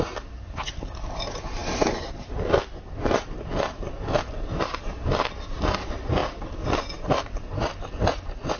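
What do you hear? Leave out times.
A person chewing mouthfuls of small crunchy grains mixed with passion fruit pulp: a dense run of quick, crisp crunches that goes on without a break.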